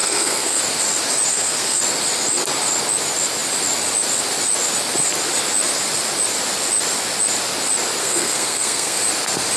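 Crickets chirping outdoors: a steady, high-pitched chirp repeating about twice a second. A single sharp click about two and a half seconds in.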